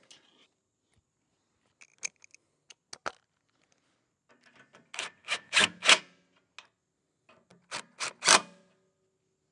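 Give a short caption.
Bursts of sharp metal clicks, knocks and scraping from a socket on a cordless drill/driver working the exhaust bolts of a riding mower's engine.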